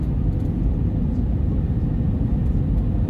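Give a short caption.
Airbus A320 cabin noise on final approach with flaps extended: a steady low rumble of the engines and rushing air, with a steady hum running through it.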